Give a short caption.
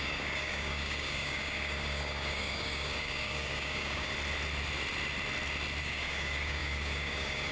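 Radio-control model airplane's motor and propeller, heard from a camera slung under the plane: a steady high-pitched whine through the flight, with wind rumbling on the microphone.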